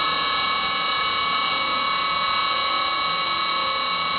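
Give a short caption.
CNC milling machine cutting a steel plate with a small end mill under flood coolant: a steady spindle whine of several held tones over a constant hiss of cutting and coolant spray.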